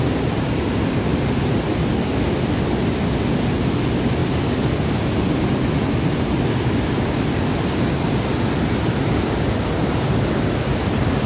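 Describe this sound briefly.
Swollen, muddy stream water rushing over stepped rock ledges and pouring over a waterfall's lip: a steady, dense rush of white water in spate with runoff.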